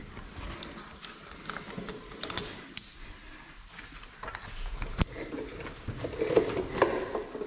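Scattered, irregular clicks, knocks and scuffs of a person moving about and handling gear, with one sharp click about five seconds in.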